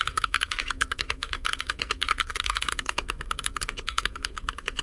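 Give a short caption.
Continuous fast typing on a Rexus Daxa M61 mechanical keyboard in an aluminium case, a dense run of key clacks. It is fitted first with lubed KTT Rose linear switches.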